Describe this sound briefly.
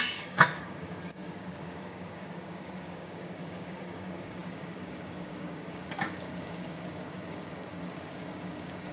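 A wooden spatula stirring biryani rice in a stainless steel pot, knocking sharply against the pot several times, mostly in quick pairs, over a steady low hum.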